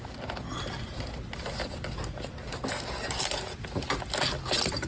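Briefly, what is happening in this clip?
Rubbing and scraping handling noise over a steady low rumble.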